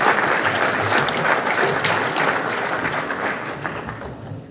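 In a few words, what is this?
audience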